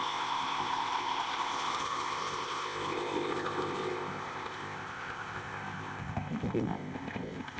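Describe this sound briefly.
Kubota M6040SU tractor's diesel engine running steadily under load as it pulls a rotary tiller through dry soil.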